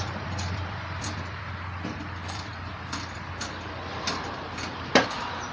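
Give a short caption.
Outdoor background.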